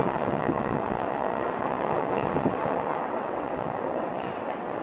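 Staten Island Railway R44 train approaching on the rails: a steady rumble of wheels on track, with a few faint clicks.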